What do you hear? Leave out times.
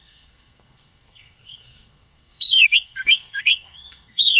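Common iora singing in short loud phrases.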